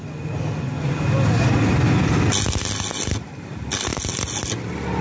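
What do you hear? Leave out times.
Electric arc welding in short bursts that start and stop, as iron scrollwork and studs are tack-welded onto a steel frame.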